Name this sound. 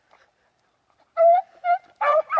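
animal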